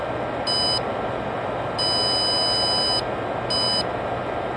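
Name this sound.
goggles beeper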